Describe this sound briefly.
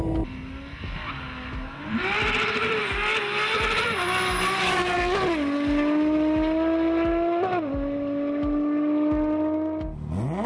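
Engine-swapped Audi S3 accelerating hard through the gears. The engine note climbs steadily and drops sharply at each upshift, over and over, and breaks off and starts again abruptly a few times.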